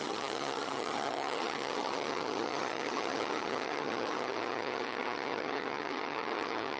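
A field of dirt late model race cars racing together, their V8 engines blending into one loud, steady sound.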